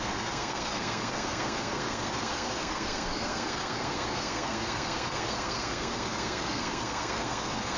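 Steady background hiss, with a run of faint, quick high chirps from about two seconds in until near the end.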